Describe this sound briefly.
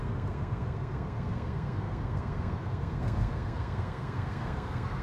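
Steady road noise inside a moving car: a low rumble from the tyres and engine.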